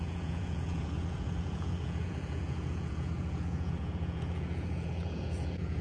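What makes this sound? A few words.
engine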